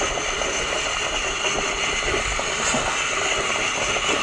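Hot oil sizzling and crackling steadily around a Mangalore bun deep-frying in a kadai, with one sharper pop about three seconds in.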